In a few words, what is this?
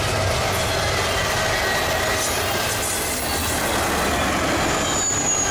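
freight train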